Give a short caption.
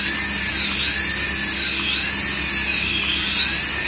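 Toy RC helicopter's small electric rotor motors whining at high pitch.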